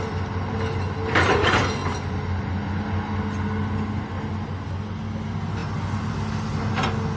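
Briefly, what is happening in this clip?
Hitachi hydraulic crawler excavator running under load while it digs and lifts soil: a steady diesel engine hum with a higher whine that swells and fades.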